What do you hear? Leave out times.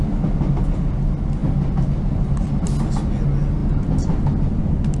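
Inside a Class 156 Super Sprinter diesel multiple unit: the steady low drone of its underfloor Cummins diesel engine, with faint scattered clicks and rattles.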